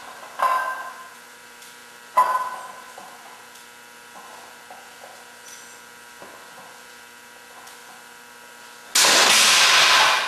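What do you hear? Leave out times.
Barbell loaded with 45 lb plates knocking against the bench rack during a set of bench presses: a run of sharp metallic clanks with brief ringing.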